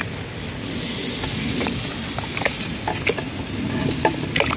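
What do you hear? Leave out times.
Whole vegetables dropped into a cast-iron pot, landing with irregular sharp knocks and clicks.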